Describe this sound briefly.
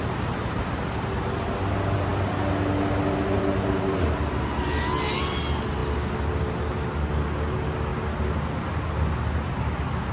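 Small FPV quad's RCInpower 1202.5 6000kV motors and propellers buzzing as it flies, with wind rushing over the onboard microphone.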